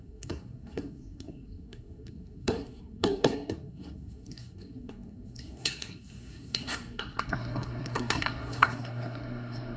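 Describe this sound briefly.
Light clicks and taps of a wooden utensil against a paper instant-udon cup as the noodles are stirred.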